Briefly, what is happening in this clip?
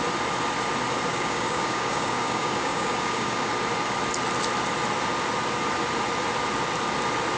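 Steady fan-like hum of electric bench equipment with a constant whine.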